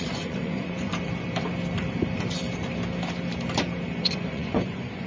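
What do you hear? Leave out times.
Light metal clicks and taps from hand tools being worked on copper refrigerant pipe at an air-conditioner outdoor unit's service valves.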